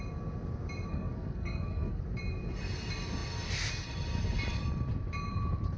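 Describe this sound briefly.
Norfolk Southern EMD GP38-2 diesel locomotive's multi-chime air horn sounding over a steady low rumble of the moving train.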